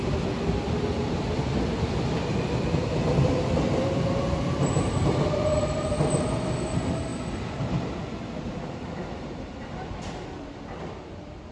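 Tobu Railway commuter electric train pulling out of the station: running noise with a slowly rising motor whine as it gathers speed, fading away in the last few seconds as the train leaves.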